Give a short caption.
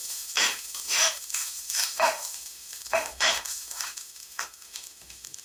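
Grated coconut sizzling in hot oil in a frying pan with roasting dals, ginger and curry leaves, while a slotted steel spatula stirs it, scraping and knocking against the pan in quick irregular strokes.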